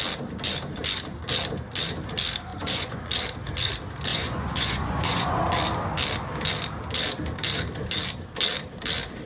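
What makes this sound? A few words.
ratchet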